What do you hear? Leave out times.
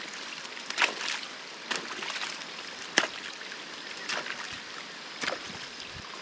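A digging tool cutting a drainage ditch in waterlogged ground.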